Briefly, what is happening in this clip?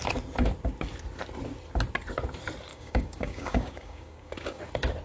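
Thick ogbono soup with its meat and fish boiling in a pot, bubbles bursting in short, irregular pops.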